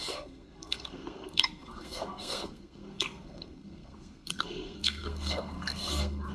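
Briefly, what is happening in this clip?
Close-up eating sounds: chewing and wet mouth noises over meatball soup and chicken feet. Repeated short clicks of wooden spoon and fork against a ceramic bowl come throughout.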